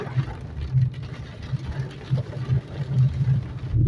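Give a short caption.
Car cabin noise while driving through heavy rain: a low, uneven engine and road rumble with rain on the windshield, and a few brief louder surges.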